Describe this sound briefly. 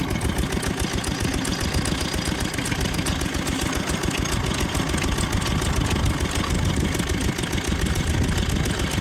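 Single-cylinder stationary diesel engine running with a steady, rapid beat, belt-driving a centrifugal water pump on a borewell.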